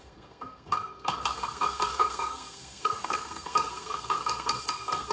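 A utensil stirring cookie dough in a mixing bowl: rapid scraping strokes, several a second, over a ringing note. The strokes start about half a second in and pause briefly midway.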